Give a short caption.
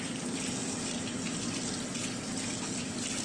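Kitchen faucet running into a sink, the stream splashing over an emptied capacitor can held under it to rinse out its oil.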